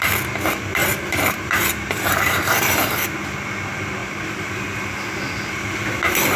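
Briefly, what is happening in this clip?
A wooden spoon and a clay bowl knocking on a black stone cooking pot.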